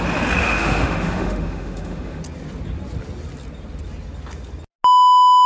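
A minibus driving past close by, its engine and tyre noise swelling over the first second or so and then fading. About five seconds in, the street sound cuts out and a loud, steady high-pitched beep, like an edited-in censor bleep, sounds for just under a second.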